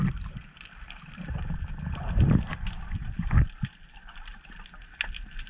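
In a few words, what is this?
water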